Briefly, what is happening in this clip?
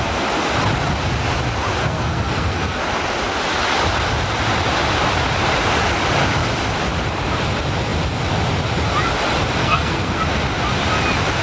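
Ocean surf breaking and washing up the beach, steady throughout, with wind gusting on the camcorder microphone as a low rumble.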